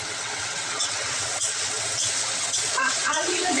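Turmeric-coated prawns frying in hot oil in a black kadai, a steady sizzle, with a metal spatula knocking against the pan about five times as they are turned.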